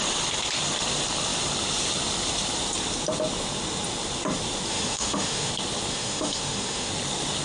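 Tempura-battered salmon strips deep-frying in hot canola oil: a steady sizzle, a little louder right at the start, with scattered sharp pops and clicks.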